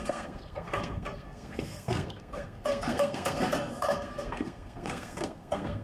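Irregular metallic clanks and knocks of construction work on a steel reinforcement mesh, some ringing briefly.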